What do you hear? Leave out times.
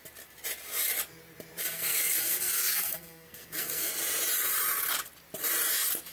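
Snap-off utility knife blade slicing and scraping through a pink foam block, in a series of uneven rasping strokes with a few sharp clicks.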